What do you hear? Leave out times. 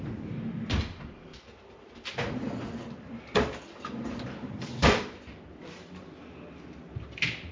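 Kitchen drawers and cupboard doors being pulled open and pushed shut, with items rattling inside.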